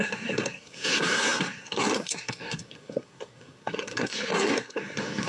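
A ring of keys jangling while one key scrapes and pries at a cardboard toy package, in irregular clicks and scrapes. The loudest clatter comes about four and a half seconds in.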